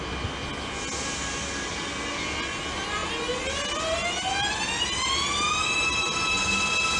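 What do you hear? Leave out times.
Multiple-unit passenger train pulling away from the platform.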